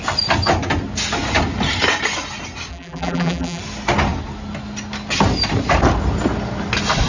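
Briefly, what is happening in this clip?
Mercedes Econic refuse truck with a Faun Variopress body emptying wheelie bins on its Zoeller rear lifters: a steady hydraulic hum comes and goes over the running engine, with repeated clatter and bangs as the plastic bins are tipped and rubbish drops into the hopper.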